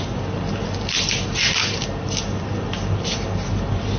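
The shell of a large prawn being cracked and pulled apart by hand: a string of short, wet crackles and squishes as the head and shell come away from the meat.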